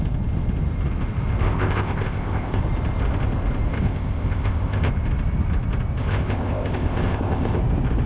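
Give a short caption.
A car driving along the road: a steady low rumble of tyres and engine with a faint, steady high whine above it.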